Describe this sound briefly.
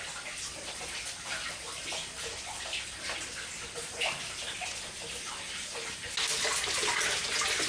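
Water splashing and trickling: a steady hiss full of small drops and ticks.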